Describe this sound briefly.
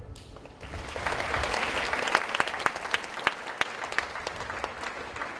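Audience applauding.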